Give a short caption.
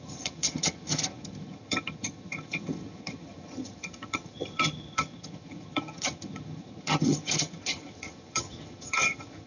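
Irregular small clicks and taps of plastic and metal as hands and a small screwdriver work the pellicle mirror frame inside a Sony Alpha 58's lens mount.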